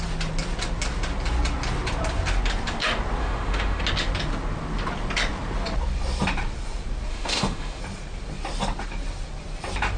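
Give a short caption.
Workshop handling noises: scattered clicks and knocks of tools and parts as a bicycle's rear wheel is worked on, over a steady low hum.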